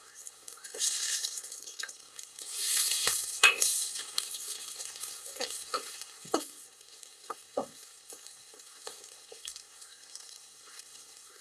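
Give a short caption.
Sliced onion, chilies and other vegetables frying in hot oil in a stainless steel wok. Sizzling swells in several bursts, with clinks and scrapes of a utensil against the pan in between.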